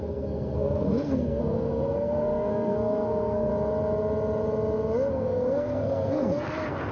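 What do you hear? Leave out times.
Two sport motorcycles revving at a drag strip start line, engines blipping up and down.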